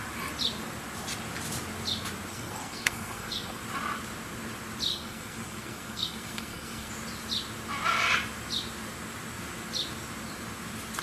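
A bird repeats a short high chirp about once a second. A brief burst of noise near the two-thirds mark is the loudest moment.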